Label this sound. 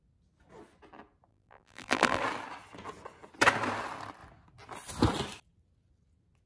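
balloon handling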